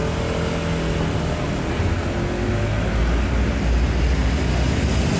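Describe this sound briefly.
Street traffic.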